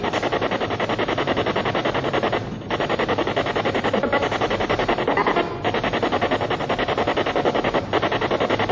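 Steady hiss of static with a fast, even flutter, briefly dropping out about two and a half seconds in.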